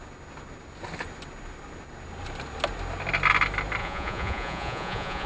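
Car engine and road rumble heard from inside a moving car as it pulls away from a stop, growing louder about halfway through, with a few light clicks and a brief rattle near the middle.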